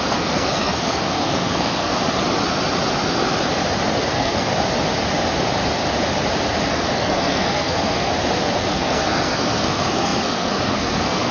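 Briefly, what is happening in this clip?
Steady rush of fast-flowing water tumbling over and between concrete blocks.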